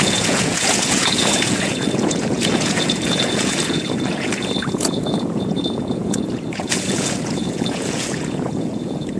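Steady wind noise on the microphone, with scattered clicks and rustling from fishing tackle being handled that die away about eight seconds in.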